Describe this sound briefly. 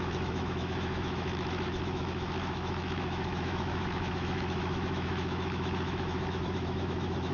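Robinson R44 Clipper II helicopter running steadily on the ground before lift-off: its six-cylinder Lycoming IO-540 engine and turning main rotor make an even, unchanging drone.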